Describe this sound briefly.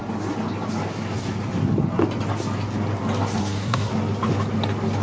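A 40 hp Yanmar marine diesel idling with a steady low hum, heard from aboard the boat, with scattered knocks and clicks of someone stepping aboard and moving into the cabin.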